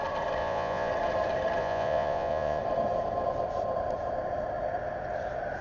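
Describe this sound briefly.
Film background score: a sustained drone of several steady held tones.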